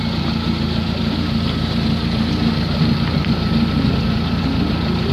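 Steady low engine hum of an idling vehicle.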